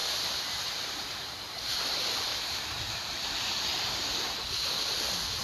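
Small surf washing onto a sandy beach, swelling and fading every couple of seconds, with wind rumbling on the microphone.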